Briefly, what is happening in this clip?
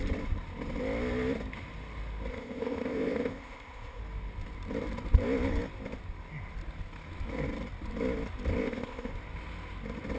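Dirt bike engine revving up and down hard under racing load, with sharp knocks and clatter as the bike jolts over ruts and roots.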